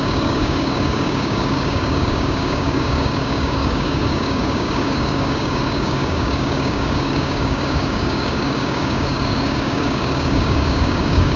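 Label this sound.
engine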